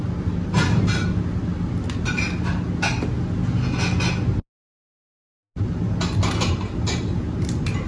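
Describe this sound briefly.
Spiny lobster shells cracking and crackling as the tails are twisted off the heads, with clicks and knocks of shell on a plastic cutting board over a steady background hum.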